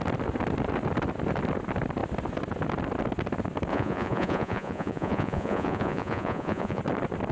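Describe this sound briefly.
Steady rushing noise of a Boeing Jetfoil 929-100 gas-turbine waterjet hydrofoil running foilborne at high speed, mixed with water spray and wind buffeting the microphone.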